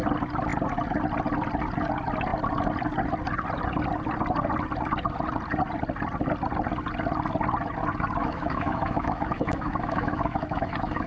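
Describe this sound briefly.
Steady, even rushing and churning of water circulating in a 55-gallon aquarium, heard from underwater inside the tank.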